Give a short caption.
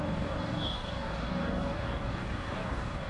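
Kawasaki Ninja 650's parallel-twin engine running steadily at a low cruising speed, with road noise.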